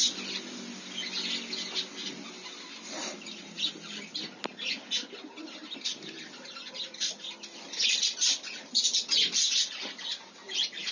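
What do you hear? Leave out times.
Repeated bursts of bird wing flapping.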